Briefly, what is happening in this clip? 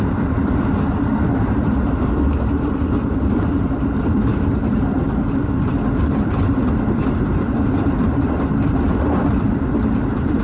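Tobu 6050 series electric train running at speed, heard inside the leading car: a steady motor and gear hum over wheel-on-rail rumble.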